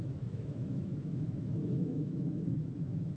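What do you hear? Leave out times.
Wind buffeting the microphone.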